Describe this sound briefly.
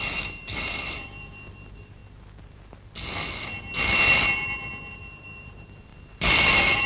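Telephone ringing.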